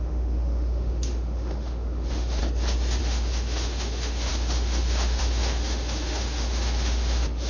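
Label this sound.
breadcrumbs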